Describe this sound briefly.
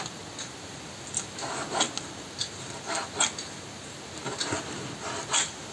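Kitchen knife slicing boiled butter mushrooms on a cutting board: faint, separate cuts and taps of the blade on the board, about six in all.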